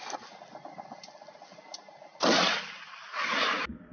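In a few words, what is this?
rifle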